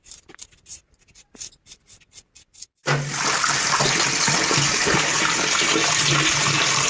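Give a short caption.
A kitchen knife peeling and cutting vegetable pieces on a banana leaf: a long run of faint clicks, scrapes and light cuts.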